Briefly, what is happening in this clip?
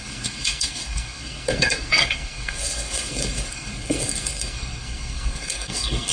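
Scattered light clinks and knocks of glass and metal: a glass tea jar and its lid being handled and dried tea being put into a stainless-steel infuser in a glass teapot.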